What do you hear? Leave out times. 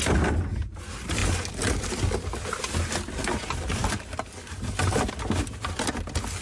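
Rummaging through trash in a garbage bin by hand: irregular clattering and knocks of containers and garbage being moved.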